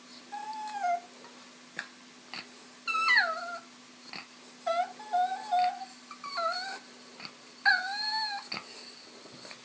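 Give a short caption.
A small Chihuahua-type dog whining in a long string of short "talking" calls, each bending up and down in pitch.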